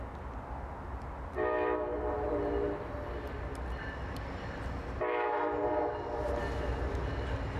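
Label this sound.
train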